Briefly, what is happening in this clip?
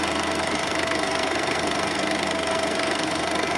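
Cine film projector running: a steady mechanical whirr and clatter from its motor and film transport, with a constant hum, unchanging throughout.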